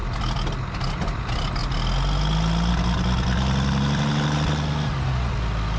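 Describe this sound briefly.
Oliver 1550 tractor engine running steadily.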